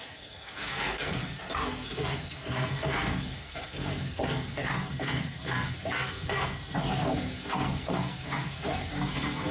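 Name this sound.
pot and utensil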